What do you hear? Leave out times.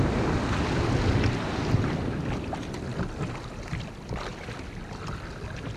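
Kayak paddle strokes splashing in choppy shallow water, mixed with gusts of wind buffeting the microphone.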